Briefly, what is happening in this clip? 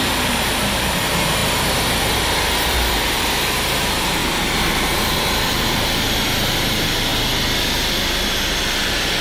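Turbocharged 2JZ-GE inline-six in a Lexus IS300 making a full-throttle pull on a chassis dyno.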